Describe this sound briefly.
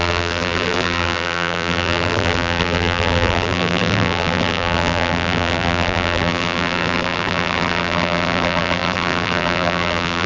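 Land Rover Defender 4x4 engine revving hard under load while driving through deep snow, with a rush of noise from the tyres churning snow.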